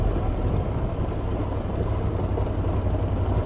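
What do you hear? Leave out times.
Honda NC750X motorcycle's parallel-twin engine running steadily at low speed, with low road rumble from its tyres on cobblestones, heard from on the bike.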